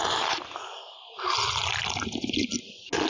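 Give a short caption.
A man slurping smooth, milky soup straight from the rim of a bowl: a string of noisy sucking slurps with short pauses between.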